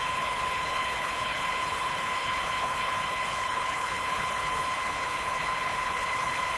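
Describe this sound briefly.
Steady high-pitched turbine whine on one unchanging tone, over a constant rushing noise.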